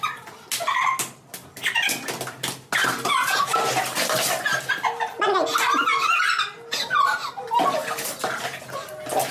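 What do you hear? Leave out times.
Water splashing and sloshing on a wet concrete floor as it is scooped and thrown from bowls and buckets, mixed with shrieks and laughter.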